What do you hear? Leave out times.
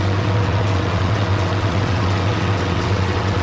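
International 1256 tractor's six-cylinder turbo diesel running steadily under load, driving a New Holland 790 forage harvester that is picking up and chopping a windrow of sorghum-sudangrass into a chopper wagon. The sound holds at a constant pitch and level throughout.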